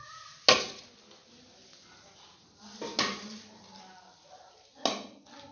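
A metal spoon knocking sharply against a large metal pan three times, with soft stirring between the knocks, as torn bread pieces soaked in broth are mixed.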